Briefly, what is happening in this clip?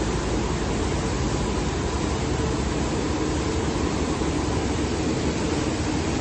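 Steady din of a Tetra Pak carton-filling and packaging line running at speed, a dense even machine noise with a faint steady whine.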